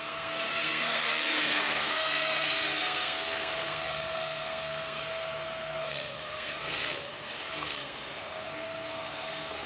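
HK-250GT electric RC helicopter flying: a steady high-pitched motor and rotor whine that swells louder about one and a half seconds in as it comes close, then dips briefly in pitch twice a little past the middle before settling again.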